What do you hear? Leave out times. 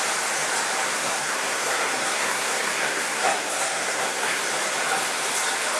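Light rain falling on a cruise ship's mostly metal balcony: a steady hiss with many small rattling ticks of drops on the metal, over a low steady hum.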